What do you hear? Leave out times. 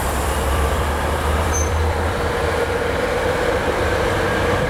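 The diesel engine of a DB class 363 shunting locomotive runs steadily as it moves a coupled electric locomotive, giving a continuous drone with a deep rumble.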